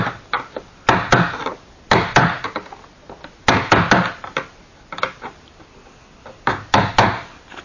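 Hammer tapping a flathead screwdriver held against the ridges of the retaining ring on a snowmobile's plastic fuel tank, to drive the ring round and loosen it. The light taps come in quick groups of two to four, with short pauses between the groups.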